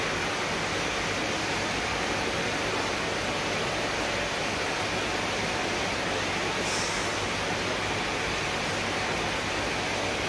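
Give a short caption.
Steady, even machine din of a yarn dyeing and winding mill.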